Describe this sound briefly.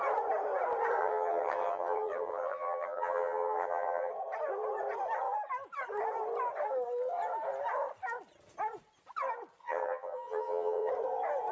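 Several hounds baying and howling almost without pause, dogs holding a leopard at bay on a branch.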